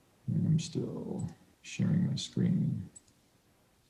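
A man muttering a few quiet words in two short stretches, with a couple of faint clicks of a computer mouse.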